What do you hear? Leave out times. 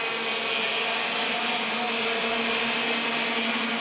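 Several racing karts' two-stroke engines running at high revs together, a steady high-pitched engine whine with several held tones as the pack circulates.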